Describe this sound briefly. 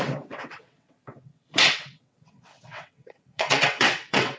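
Hands opening an Upper Deck The Cup metal box tin and handling the card pack inside: bursts of clicks, clacks and rustling.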